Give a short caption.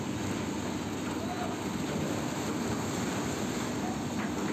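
Sugar-mill cane tippler and feeding machinery running with a steady mechanical hum and a constant low drone, as a loaded sugarcane trailer is slowly tipped; a few short clatters stand out above it.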